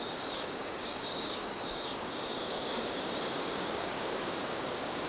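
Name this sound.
insects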